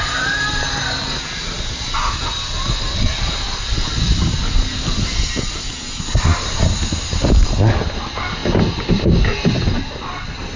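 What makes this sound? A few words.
car door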